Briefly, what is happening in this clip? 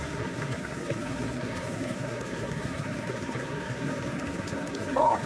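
Steady rushing noise of heavy rain.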